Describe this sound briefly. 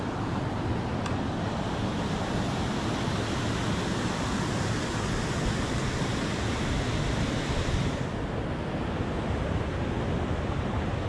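A stream rushing, a loud, steady wash of running water.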